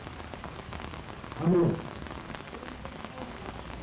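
A man's voice through a handheld microphone pauses and says one short word a little under two seconds in. A steady hiss of background noise runs beneath it.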